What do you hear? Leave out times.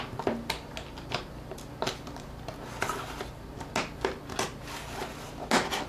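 Scattered clicks and taps of small hand tools and phone parts while a smartphone is taken apart on a table.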